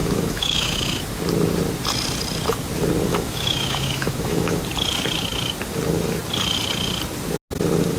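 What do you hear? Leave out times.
Domestic cat purring faintly in a steady pulsing rhythm.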